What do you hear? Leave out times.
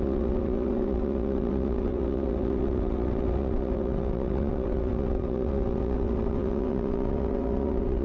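Aprilia RSV4 RF's V4 engine through an SC-Project CRT exhaust, heard from onboard at a steady cruising engine speed.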